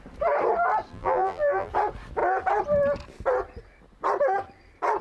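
Hunting hounds barking and yipping at a freshly killed mountain lion: a quick, continuous string of short barks, two or three a second, each bending in pitch.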